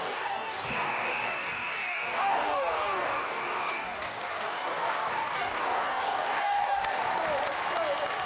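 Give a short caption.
A basketball dribbled on a hardwood gym floor over crowd shouting and cheering in a large hall.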